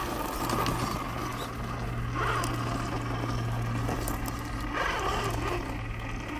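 A 1/10-scale electric RC crawler's motor and drivetrain running with a steady low hum as it strains up a steep rock slab, with small clicks and scrabbling from its tyres on the rock and grit. The truck is struggling on the climb.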